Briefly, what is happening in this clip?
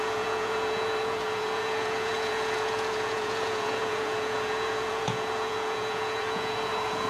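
Vacuum cleaner motor running steadily through its hose, with a constant whine.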